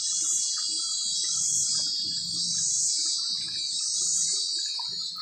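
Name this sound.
cicadas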